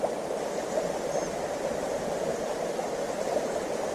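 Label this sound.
stream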